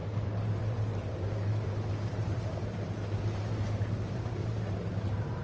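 Steady low drone of boat engines over a wash of water noise.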